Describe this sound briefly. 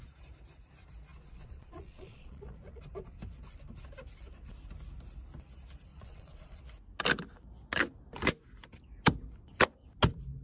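Rubbing and scrubbing on car interior plastic trim.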